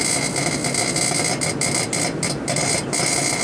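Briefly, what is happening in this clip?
Danby countertop microwave oven running, a steady hum and fan whir.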